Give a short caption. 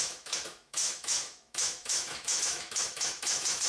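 1969 Smith-Corona Super Sterling manual typewriter being typed on at a quick, steady pace, its typebars clacking against the platen with a few brief pauses.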